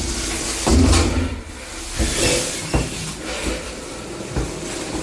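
Lift doors closing shut with one heavy thud about half a second in, followed by a few lighter clunks and knocks as the lift car sets off downward.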